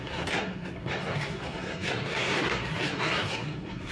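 Packaging rustling and crinkling as a folded fabric softbox is handled and pulled out of its black bag, with a couple of sharp clicks about half a second apart near the start.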